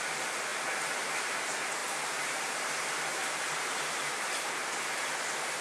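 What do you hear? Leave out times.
Gentle rain shower falling steadily on a cruise ship's mostly metal balcony and railing, a dense patter of drops that rattles around the metal.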